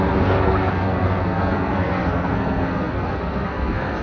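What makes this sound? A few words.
helicopter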